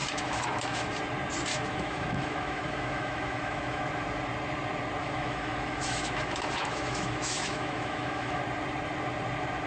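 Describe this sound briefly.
Pages of a spiral notebook being turned by hand.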